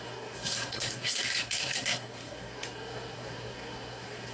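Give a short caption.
Hands handling a vape pen and its packaging.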